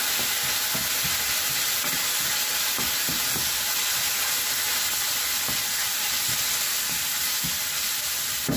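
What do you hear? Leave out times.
Onion slices and minced garlic sizzling steadily in hot oil in a nonstick pan, stirred with a wooden spatula that scrapes and clicks against the pan now and then.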